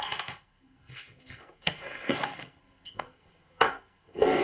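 Bowls and utensils being handled on a kitchen counter: a few scattered clicks and knocks, with a louder scraping rustle near the end.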